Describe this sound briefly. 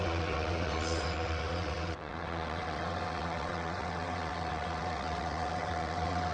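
Engine noise on an airport ramp during an aircraft pushback: a steady hum with several held tones over a noisy wash.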